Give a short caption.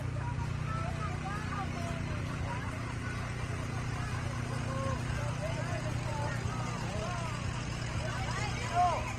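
Engines of slow-moving parade vehicles running with a steady low hum, while many spectators' voices call out and chatter over it.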